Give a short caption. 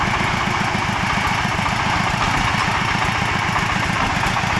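Chinese D30 single-cylinder diesel engine on a water-channel ditching machine running steadily with a fast, even beat while the machine drives along on its cage wheels.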